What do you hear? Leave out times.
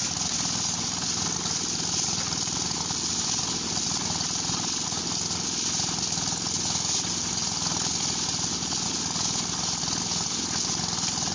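Engine-driven portable drum concrete mixer running steadily, its small engine going with wet concrete tumbling in the turning drum.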